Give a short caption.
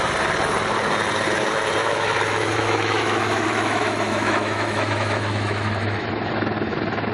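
Denel Rooivalk attack helicopter's rotors and turbine engines running, a steady loud din with a low hum beneath.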